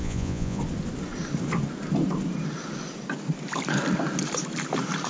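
Small boat on the water with light water sounds and a few soft clicks, then a hooked crappie splashing at the surface beside the boat a little under four seconds in.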